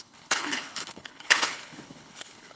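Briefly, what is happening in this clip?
Wrapped fun-size Halloween candy bars being handled and dropped into a bowl: a few short, separate crinkles and clacks of plastic wrappers and small boxes.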